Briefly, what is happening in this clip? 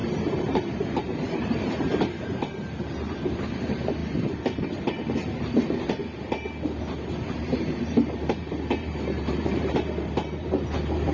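Passenger coaches of a long Indian Railways train passing close at speed.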